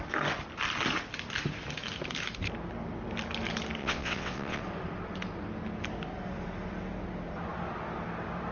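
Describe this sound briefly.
Packaging crinkling and crackling as a protein bar's foil wrapper and its cardboard box are handled and torn open.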